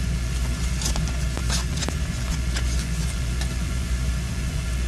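A few faint clicks and light rustles of a cardboard trading card being turned over in the fingers, over a steady low background hum.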